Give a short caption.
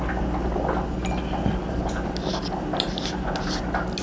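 A metal spoon clicking and scraping in a small cup, a dozen or so short irregular clinks, over a steady low hum.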